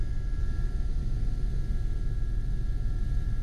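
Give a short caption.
Aérospatiale Gazelle SA341C turbine helicopter in cruise flight, heard from inside the cabin: a loud, steady low rumble from the rotor and turboshaft engine, with a faint steady high whine above it.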